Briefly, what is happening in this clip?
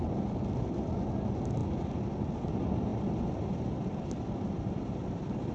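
Steady road noise inside a moving car at highway speed: an even rumble of tyres and engine with no breaks, and a few faint ticks over it.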